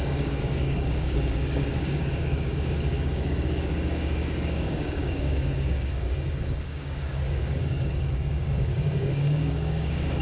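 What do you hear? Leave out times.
Off-road 4x4's engine running at low revs while driving, its pitch rising and falling a little with the throttle.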